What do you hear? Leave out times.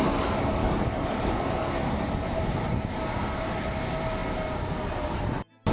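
Gornergrat electric rack-railway train running, heard from aboard: a steady, even rumble with a faint steady hum.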